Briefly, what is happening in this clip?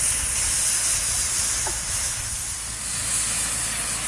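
Loose black gunpowder burning in lines on paper, a steady fizzing hiss that holds without a break.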